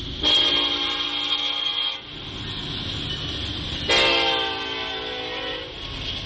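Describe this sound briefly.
Union Pacific freight locomotive's air horn sounding for a grade crossing.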